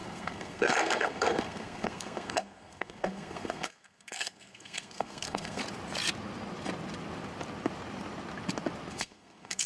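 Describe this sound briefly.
Hatchet chopping and splitting a bamboo pole on a wooden stump: many sharp, irregular knocks and cracks, with short pauses between runs of strokes.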